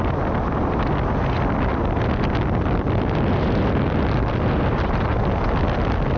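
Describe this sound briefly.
Airflow from a tandem paraglider in flight rushing over a camera microphone: loud, steady wind noise with a heavy low rumble and constant small gusts.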